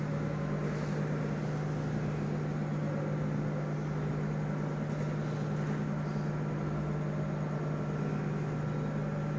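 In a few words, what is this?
hum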